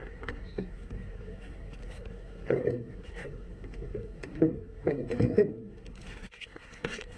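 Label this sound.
truck engine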